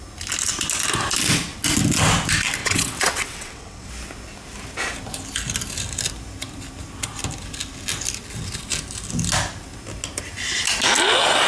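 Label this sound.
heat gun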